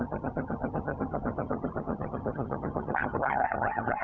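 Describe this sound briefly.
Steam locomotive chuffing in a quick steady rhythm as it approaches, growing steadily louder, with a low rumble as it passes.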